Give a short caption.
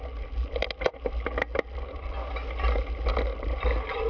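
Mountain bike riding over a dirt singletrack, heard from a handlebar-mounted camera: a steady rumble of tyres and frame over the ground, with frequent sharp knocks and rattles from bumps.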